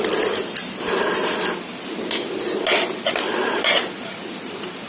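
Metal knitting needles clicking and tapping as they are handled: a quick run of light clicks in the first two seconds, then a few sharp single clicks, with quiet toward the end.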